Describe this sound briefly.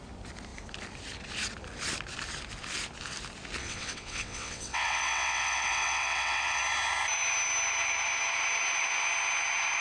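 Nylon tent fabric rustling, with clicks and knocks of the poles as a bivy tent is pitched.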